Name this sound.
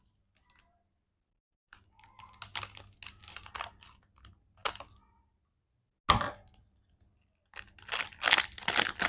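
candy wrapper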